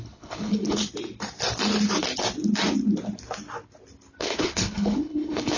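Utility knife cutting through the packing tape and cardboard of a parcel, with irregular scraping, crackling and tearing strokes, a short pause about four seconds in, then a few sharper cuts.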